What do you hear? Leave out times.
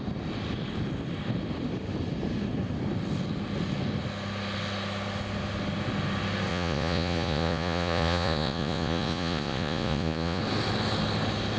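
Case IH Steiger 500 tractor's diesel engine working under steady load as it pulls a Tiger-Mate field cultivator through the soil, a steady drone that grows louder as the tractor approaches.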